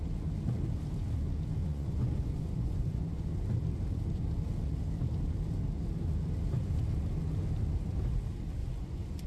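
Steady low rumble of a car driving on a rain-soaked highway, heard from inside the cabin: tyre noise on the wet road with the rain around it.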